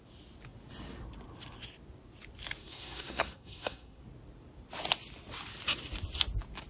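Foil trading-card booster pack wrappers crinkling as they are handled, in three short, faint spells of rustling with sharp crackles.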